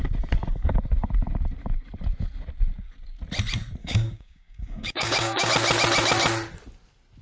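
Running footsteps through grass with gear rattling. About five seconds in, an airsoft electric rifle fires a full-auto burst of about a second and a half: rapid evenly spaced shots over the whir of the gearbox motor.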